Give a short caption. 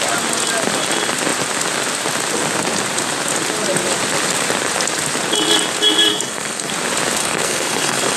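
Hailstorm: hailstones and rain pelting the ground in a dense, steady patter of sharp clicks over a rushing hiss.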